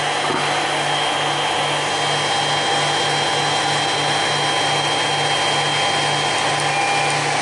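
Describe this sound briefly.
Creality CR-10 3D printer switched on, its cooling fans whirring steadily.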